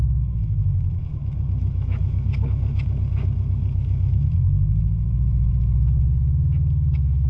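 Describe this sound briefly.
Subaru Impreza Outback Sport's flat-four boxer engine heard from inside the cabin, its pitch rising and falling as it is revved and shifted through gears.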